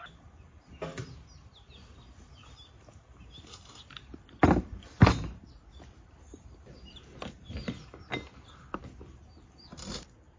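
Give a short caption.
Scattered clinks and knocks of spoons on plates and dishes during a meal.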